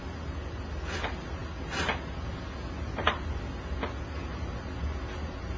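Several short clicks and scrapes at irregular intervals over a steady low hum, like objects being handled.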